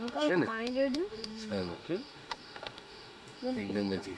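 Crickets chirping steadily at night, under short bursts of people's voices calling out, with a few sharp clicks.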